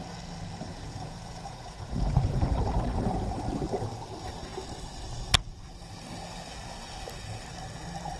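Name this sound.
scuba bubbles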